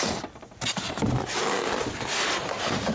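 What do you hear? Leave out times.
Cardboard box and styrofoam packing rubbing and scraping with small knocks as a boxed espresso machine is worked up out of its carton.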